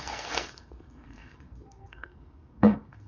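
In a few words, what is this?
plastic wrap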